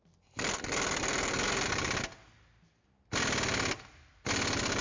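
Pneumatic impact wrench hammering on the crankshaft pulley bolt in three bursts: one of about a second and a half, then two short ones near the end.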